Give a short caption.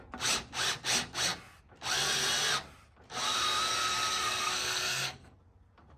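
Cordless Schwartmanns Beady beading machine on a Makita battery drive.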